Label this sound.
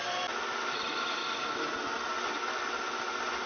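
lathe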